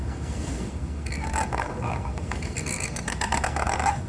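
A quick run of small clicks and light scratches as a calligrapher's reed pen (qalam) is picked up and handled, growing denser in the last second and a half as the pen comes to the paper.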